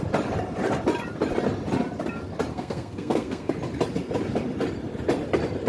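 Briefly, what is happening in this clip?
Moving passenger train heard from a coach doorway: steady wheel-on-rail rumble with a dense, uneven clatter of clicks as the wheels run over rail joints and junction points.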